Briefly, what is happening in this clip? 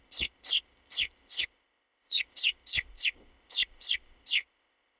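Baby chicks peeping.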